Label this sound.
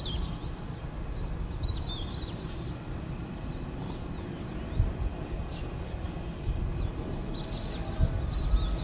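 bird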